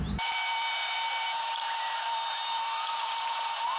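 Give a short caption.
A steady high-pitched whine made of several held tones.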